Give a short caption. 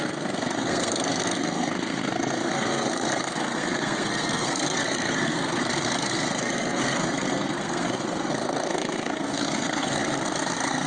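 Several racing lawn mowers with factory-stock single-cylinder engines, governed to 3650 rpm, running together around a track; a steady, dense engine sound with no break.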